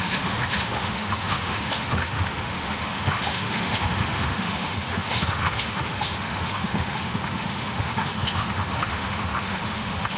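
LHB passenger coach of an express train running at speed, heard from its open doorway: a steady rumble of wheels on the track with wind buffeting the microphone and scattered short, sharp ticks.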